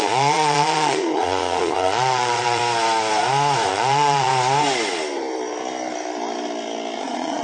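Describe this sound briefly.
Petrol chainsaw cutting through a tree trunk, its engine pitch rising and falling as the chain bites into the wood.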